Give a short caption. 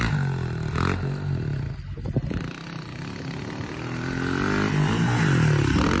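110cc pit bike engine being ridden hard, revving up and down over and over. Its pitch climbs and drops again and again as the rider accelerates and backs off over the jumps and turns.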